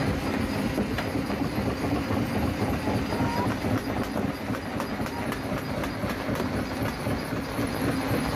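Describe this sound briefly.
Stone jaw crusher running with a steady drone, rocks knocking and cracking between the jaws in a continuous, irregular clatter.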